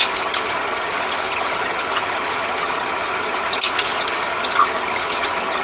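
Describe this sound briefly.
Flour-and-aonori-coated tofu deep-frying gently in oil: a faint hiss with scattered, irregular crackles and pops.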